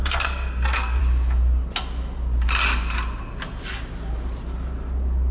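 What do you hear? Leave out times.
Metal clicks and short ratcheting rattles from a torque wrench, socket and angle gauge being handled and fitted onto the main-bearing cap bolts of a Volvo D13 engine block, over a steady low hum.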